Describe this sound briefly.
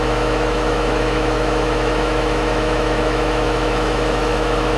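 Steady hum of running workbench equipment, an electric fan or motor with mains hum.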